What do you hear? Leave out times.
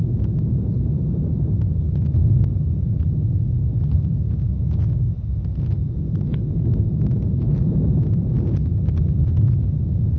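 Atlas V rocket's RD-180 first-stage engine in powered ascent, heard from the ground as a steady deep rumble with scattered sharp crackles.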